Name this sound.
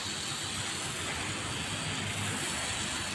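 water sprayer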